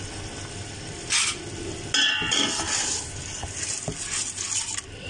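Water boiling in a steel pot, then about one and a half seconds in soaked rice is tipped into the boiling water with a rush and a clatter against the pot.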